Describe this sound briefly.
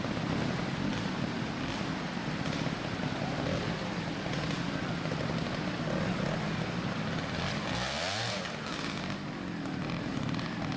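Trials motorcycle engine running under the rider's throttle as the bike climbs and picks its way over leaf-covered ground, its pitch rising and falling as the throttle is opened and closed.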